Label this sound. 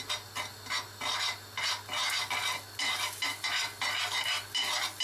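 caramel cooking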